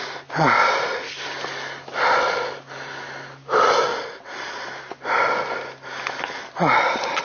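A man breathing hard and fast, out of breath from riding a mountain bike: about five loud breaths, roughly one every second and a half, with quieter breaths between.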